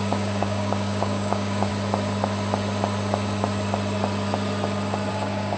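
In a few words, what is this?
orbital welder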